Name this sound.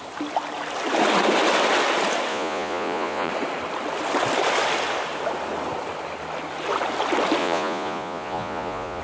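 sea waves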